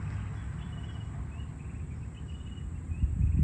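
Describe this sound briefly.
Small truck's engine approaching and passing by.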